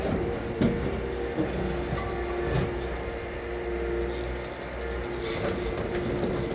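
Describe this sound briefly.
Liebherr crawler excavator working, its engine running with a steady low rumble and a two-note whine.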